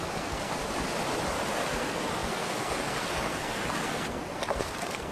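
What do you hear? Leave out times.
Ocean surf breaking and washing up the beach, a steady rushing noise.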